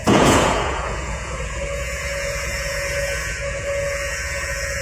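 Steady machine hiss with a faint steady hum from running workshop equipment. About a third of a second in, a short loud rush of noise fades away within about a second.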